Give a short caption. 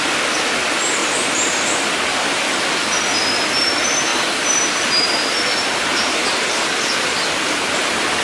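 Steady rainforest ambience.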